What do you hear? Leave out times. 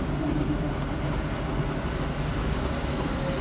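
Heavy diesel earthmoving machinery running steadily with a low engine drone.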